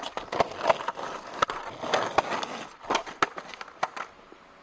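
Skateboard wheels rolling over rough, cracked asphalt, with a rumble full of clicks and clacks as they cross cracks. About three seconds in, a few sharp knocks come as the rider comes off the board and it stops, and then the sound dies down.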